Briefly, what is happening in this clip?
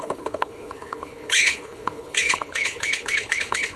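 Black woodpecker nestling begging for food at the nest hole.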